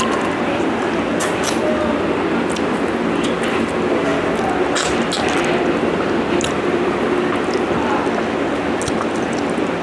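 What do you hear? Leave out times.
Fingers scraping and mashing the last of the rice and dal across a stainless steel plate: soft sticky squishing with a few sharp clicks against the metal.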